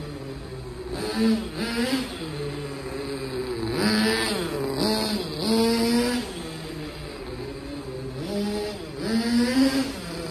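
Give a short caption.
Kyosho ZR1 FR radio-controlled car's motor whining up and down in repeated throttle bursts as it accelerates and slides, with short hissy surges from the tyres scuffing the concrete during drifts.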